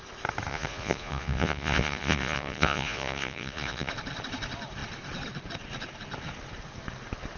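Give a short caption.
Small waves washing in at the water's edge, with wind rumbling on the microphone and swelling louder a few times.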